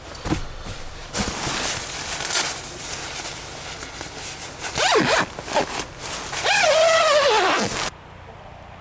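Nylon sleeping bag rustling as it is handled, then its zipper pulled: a short zip about four and a half seconds in and a longer, louder one near the end, after which the sound drops away abruptly.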